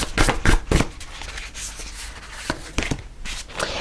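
A deck of cards being shuffled by hand: a rapid run of card flicks for about the first second, then a few scattered slaps and rustles of the cards.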